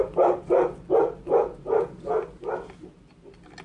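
A pet dog barking in the background, a rapid run of about eight barks that fades and stops about three seconds in. The dog is going off at someone arriving, which the owner takes for the postman.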